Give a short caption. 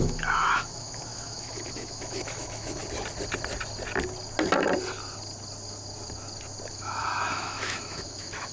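Insects chirring steadily in a high, even band.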